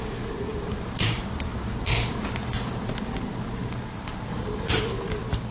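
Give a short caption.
Sharp clicks and taps of small plastic parts and tools as an inline RJ45 Ethernet coupler's plastic housing is taken apart.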